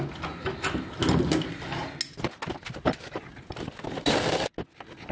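Workshop handling noise from a steel C-clamp and a wooden door frame: scattered knocks, clicks and scrapes as the clamp is worked to press a nut into the wood. About four seconds in comes a brief half-second rushing burst, then the sound drops out abruptly.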